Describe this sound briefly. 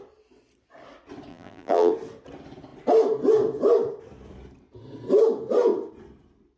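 Great Dane barking: about eight deep barks, some single and some in quick runs of two or three, with short pauses between.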